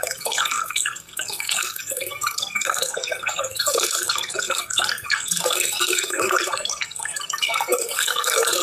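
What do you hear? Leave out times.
Small waterfall spillway pouring into a koi pond, splashing and trickling onto the water surface.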